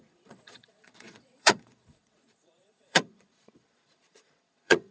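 Plastic dash trim bezel of a Chrysler PT Cruiser being pushed and tapped into place by hand: three sharp plastic knocks, about a second and a half apart, with faint clicking and rustling between them as its clips are snapped in.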